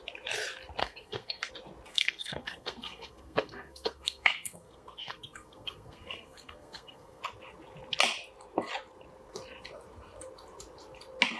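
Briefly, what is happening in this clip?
Close-miked eating sounds: a person chewing kimchi stew and rice, with many short wet smacks and clicks. A wooden spoon knocks against the bowls.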